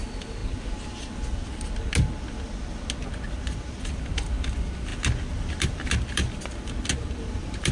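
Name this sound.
light switch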